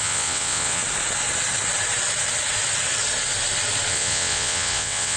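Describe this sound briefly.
Semolina cheela batter sizzling on a hot oiled iron tawa as it is poured and spread with a ladle.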